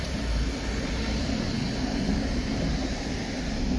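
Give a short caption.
Tatra T3 trams running on the rails.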